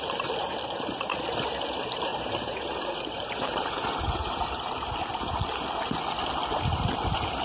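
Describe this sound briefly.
Steady, faint trickle of running water.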